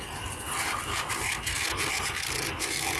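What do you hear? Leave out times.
Hand pressing into and breaking off thick, soft freezer frost: crunching and rubbing.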